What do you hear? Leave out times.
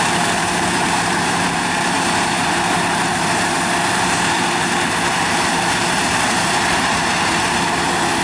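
New Holland combine harvester running in the field, its engine and threshing machinery making a loud, steady drone with a humming tone.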